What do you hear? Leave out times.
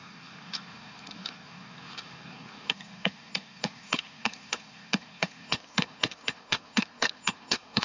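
Hand tool chopping.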